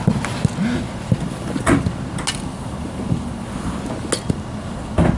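A football being struck and handled during a goalkeeper drill: a handful of separate short, sharp knocks spread unevenly, about a second apart.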